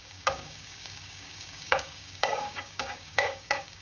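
Chopped shallots and curry leaves sizzling in hot coconut oil in a frying pan, stirred with a steel spoon that scrapes and taps against the pan about seven times.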